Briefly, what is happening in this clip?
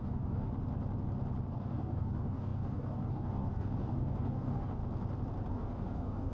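Heavy truck's diesel engine and road noise heard inside the cab while cruising at steady speed: a loud, even low drone.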